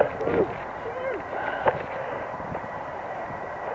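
Rugby players and touchline spectators shouting at a distance across an open pitch: scattered short calls, most of them in the first half-second and again near the two-second mark, over a steady outdoor hiss.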